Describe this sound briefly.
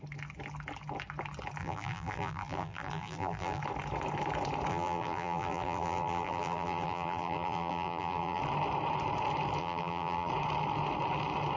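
Coffee flowing from the spout of a vintage Velox electric espresso maker into a glass measuring cup.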